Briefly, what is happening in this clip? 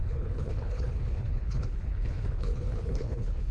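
Four-wheel-drive vehicle driving on a rough dirt track: a steady low drone of engine and tyres, with frequent small knocks and rattles from the bumpy ground.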